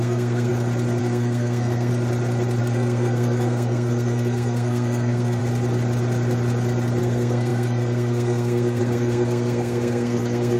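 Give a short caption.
Grizzly G9972Z metal lathe running with its chuck spinning. It gives a steady hum with a strong low drone and a few fainter higher whining tones, unchanged throughout.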